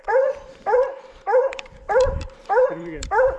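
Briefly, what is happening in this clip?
Hunting hounds baying at a treed mountain lion.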